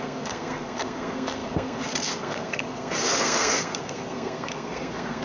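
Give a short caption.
A person chewing and biting kimchi, with many small crunchy mouth clicks.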